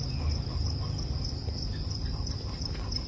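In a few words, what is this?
insect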